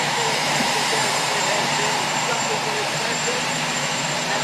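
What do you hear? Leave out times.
Helicopter turbines running, a loud, even rush with a steady high whine above it, and faint voices coming through underneath.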